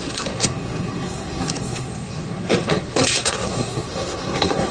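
Metal clinks and knocks from handling the metal base housing of an old Oster blender during disassembly, with a few light clicks about half a second in and a cluster of rattling knocks between about two and a half and three and a half seconds in.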